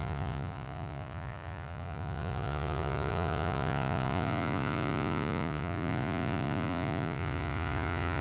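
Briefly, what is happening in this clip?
Motorcycle engine running while being ridden.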